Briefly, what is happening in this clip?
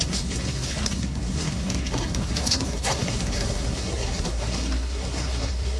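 Off-road 4x4's engine running at low speed, heard from inside the cab as it crawls over rough ground, with scattered rattles and clicks.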